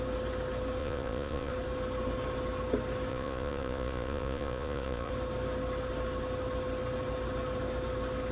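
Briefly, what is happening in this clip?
Steady low machine hum with a constant whine, and a couple of light knocks.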